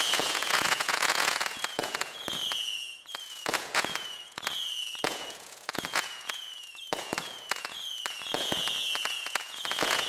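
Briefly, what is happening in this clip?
Fireworks going off: an irregular string of sharp bangs and crackles, with many short falling whistles in between.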